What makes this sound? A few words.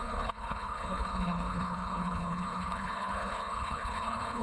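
kart engine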